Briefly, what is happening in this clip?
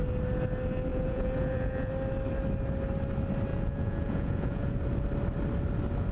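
Honda CG single-cylinder motorcycle engine running at cruising speed under a heavy, steady rush of wind and road noise.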